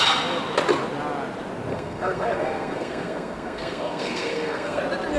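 Spectators' voices and chatter echoing in a large hall, with two short sharp sounds about half a second and half a second in, and one louder, held voice near the end.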